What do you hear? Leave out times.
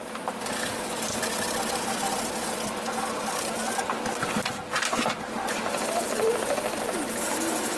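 Scouring pad scrubbing the aluminium housing of a vintage Porter Cable BB10 belt sander, a continuous rasping over a steady hum, with a few sharp knocks.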